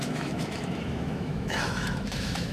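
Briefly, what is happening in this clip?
Plastic bottles being handled and set down on the ground, giving scattered clicks and knocks.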